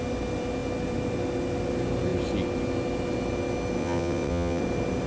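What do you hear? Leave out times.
Steady hum and whine of CNC machining centers and shop machinery running, several steady tones over a constant noise, with a few faint clicks.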